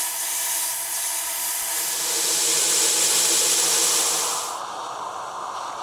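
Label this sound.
belt grinder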